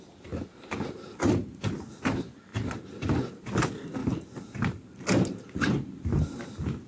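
Footsteps walking along the deck of a suspension footbridge, about two steps a second, each a dull thud, with one sharper, louder knock about four and a half seconds in.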